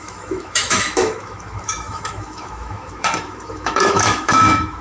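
Aluminium pressure cooker lid knocking and scraping against the pot as it is lowered and fitted on, with a few sharp metal clanks and the loudest clatter about three and a half to four seconds in.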